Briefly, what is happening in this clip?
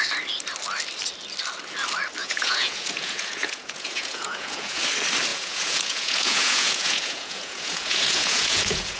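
Hushed whispering.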